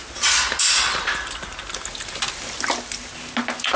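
Capuchin monkey drinking from a plastic water bottle: a short rustling, sucking noise about a second in, then scattered light plastic clicks and ticks near the end as the bottle and its cap are handled.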